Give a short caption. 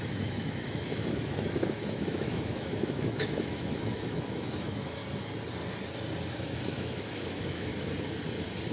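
A vehicle driving on a gravel dirt road.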